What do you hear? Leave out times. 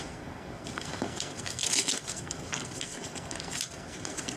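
Paper and tape wrapping crinkling and tearing as a small package is unwrapped by hand.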